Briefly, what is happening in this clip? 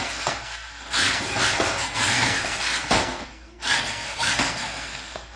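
Remote-control Megalodon monster truck's electric motor whirring in many short bursts of throttle, stopping and starting, with its tyres rolling on a hardwood floor.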